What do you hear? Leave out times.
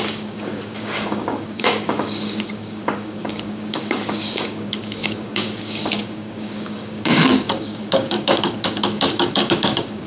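Spoon stirring mayonnaise into water in a plastic cup. It starts with a few single taps.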